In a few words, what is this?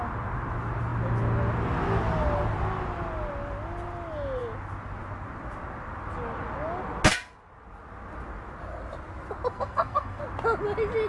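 air rifle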